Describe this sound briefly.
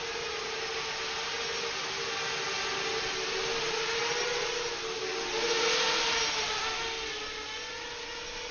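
A 7-inch FPV quadcopter's brushless motors and propellers buzzing in flight, the motors set on tilted mounts.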